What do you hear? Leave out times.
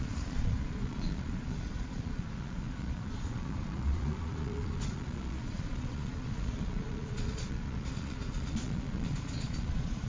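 Inside a city bus under way: a steady low engine and road rumble.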